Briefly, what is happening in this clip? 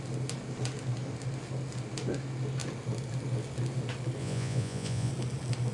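Small homemade Stirling hot-air engine running steadily: a constant low hum with an even hiss and scattered light ticks.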